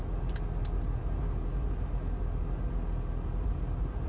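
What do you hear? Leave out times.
Trabant 601's two-cylinder two-stroke engine running steadily at cruising speed, heard from inside the cabin over tyre noise on the wet road.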